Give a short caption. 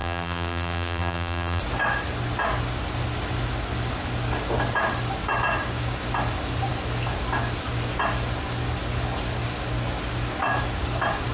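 Potatoes frying in a skillet with a steady sizzle, while a utensil stirs them, clinking and scraping against the pan about a dozen times at irregular intervals.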